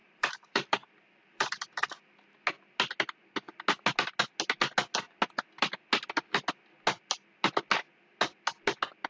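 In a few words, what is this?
computer keyboard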